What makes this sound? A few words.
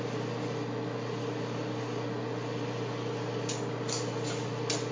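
microwave oven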